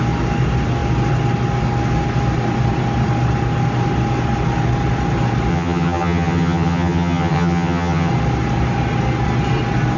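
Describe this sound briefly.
Steady drone of operating-room equipment: a low hum with a constant mid-pitched tone held above it, unchanging throughout.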